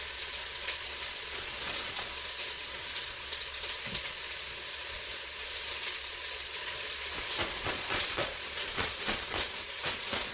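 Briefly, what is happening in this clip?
Steady hiss of steam from an Instant Pot electric pressure cooker.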